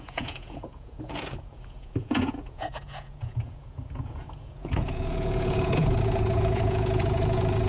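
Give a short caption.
Irregular knocks, clicks and rattles of gear being handled while a dinghy is launched.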